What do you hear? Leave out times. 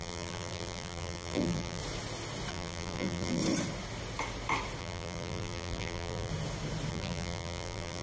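Sliced shallots sizzling in hot oil in a wok with the flame off, stirred and scraped with a wooden spatula.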